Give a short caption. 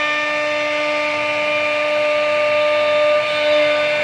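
CNC router spindle whining steadily at a high pitch as its bit carves a relief pattern into wood.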